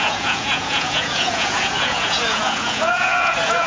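Several people's voices calling out over the steady low hum of a heavy vehicle's engine running.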